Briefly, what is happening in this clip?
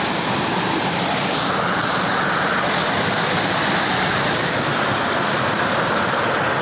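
A mountain river rushing over rocks in small rapids and cascades.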